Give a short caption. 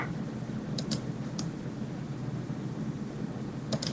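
Clicking at a computer: sharp clicks, some single and some in quick runs of two to four, over a steady low hum.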